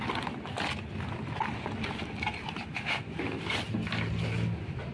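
Cardboard box and bubble wrap being handled: a series of sharp rustles, crinkles and taps as a bubble-wrapped pan is lifted out of the box.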